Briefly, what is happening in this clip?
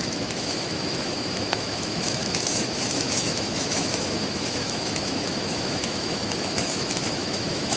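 Wood and charcoal fire in a small folding fire pit crackling, with scattered sharp pops over a steady low hiss.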